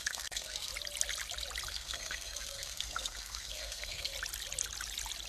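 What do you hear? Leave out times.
Mountain-stream waterfall: water pouring steadily over a ledge, a constant splashing rush with a low rumble beneath.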